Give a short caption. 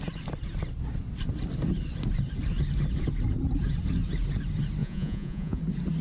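Heavy low rumble of wind and handling noise on the microphone.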